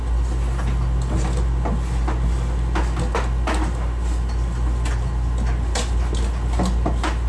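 Scattered light clicks and knocks from parts being handled while a mini-split air conditioner is installed, over a steady low hum.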